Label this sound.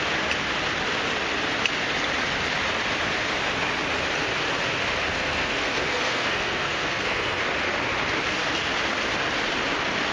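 waterfall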